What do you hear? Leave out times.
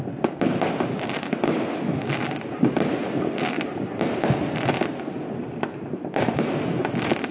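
Fireworks going off all over a town.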